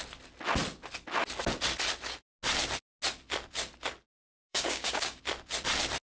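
Shaker samples previewed one after another: a string of short, bright rattling shakes, about six or seven, each stopping dead into silence before the next.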